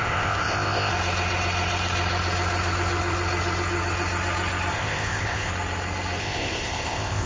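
John Deere 750J-II crawler dozer's diesel engine idling steadily, a low even hum.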